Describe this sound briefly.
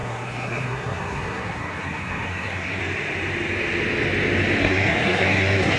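Vehicle noise.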